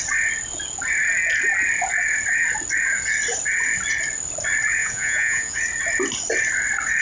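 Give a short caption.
A bird chirping over and over in quick runs of short notes, over a steady, thin, high whine.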